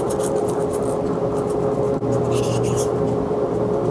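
Spice shaker shaken over raw tuna steaks: faint, quick rattles of seasoning grains in two short bouts, one at the start and one a little past the middle, over a faint steady hum.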